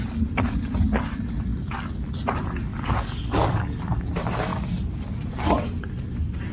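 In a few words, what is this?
footsteps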